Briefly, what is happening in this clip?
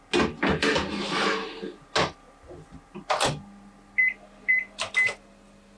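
A metal baking tray clatters and scrapes as it is slid onto the rack of a preheated countertop oven, and the oven door shuts with a clunk.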